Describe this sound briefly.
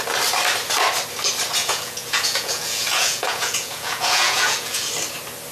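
A small cardboard box being opened and handled, and a boxed CPU heatsink-fan with metal fins slid out of it: irregular scrapes, rustles and light knocks of cardboard and metal.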